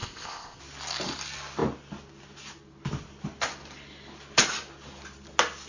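A bristle brush swept across a laminate floor, with scattered light plastic knocks and clatters as the brush and dustpan are handled. The sharpest knock comes about four and a half seconds in.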